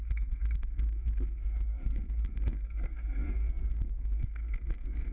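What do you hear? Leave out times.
Mountain bike ridden fast along a dirt forest single-track: a steady low wind-and-vibration rumble on the microphone, with many small knocks and rattles as the tyres run over roots and leaves and the bike shakes.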